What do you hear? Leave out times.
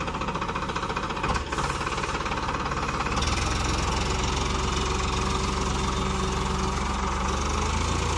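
Farmtrac 45 tractor's diesel engine running steadily with a deep, even hum.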